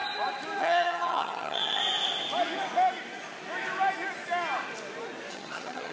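Several voices shouting and calling out over one another in a large hall, with a brief high steady tone about two seconds in.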